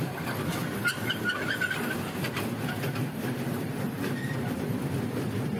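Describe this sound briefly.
Park toy train running along its track, heard from aboard a carriage: a steady rumble and rattle of the moving carriages, with occasional faint clicks.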